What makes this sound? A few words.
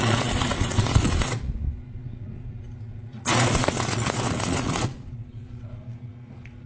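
arc welder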